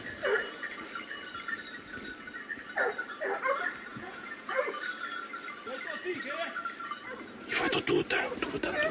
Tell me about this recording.
Une battue organisée sous le mont Julien, on entend les chiens qui pistent une demie douzaine de sangliers. A beat organized under the mount Julien, one hears the dogs that track half a dozen wild boars.